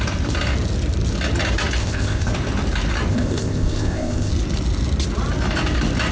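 Shopping cart being pushed across a hard store floor: a steady low rumble from the wheels, with scattered clicks and rattles from the wire basket.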